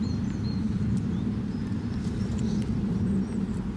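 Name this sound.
fish splashing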